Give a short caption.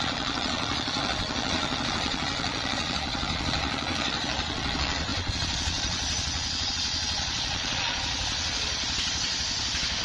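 Stationary single-cylinder diesel engine running steadily, driving a homemade table circular saw ripping a mahogany log, with the blade's cutting hiss swelling and easing as the timber is pushed through.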